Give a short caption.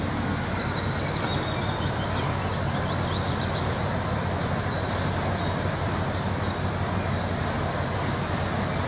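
Small birds singing in quick repeated chirps.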